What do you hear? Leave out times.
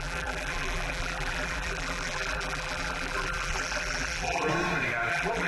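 Brushless electric radio-control short-course trucks running laps on an indoor dirt track, a steady high motor whine with tyre noise.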